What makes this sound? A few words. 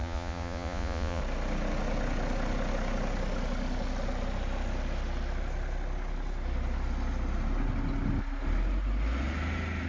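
truck engine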